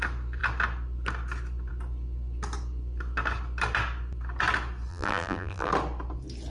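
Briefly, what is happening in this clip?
Nespresso Krups Inissia's pump buzzing loudly as it pushes water through the empty machine into a jug, a rinse flush for first use.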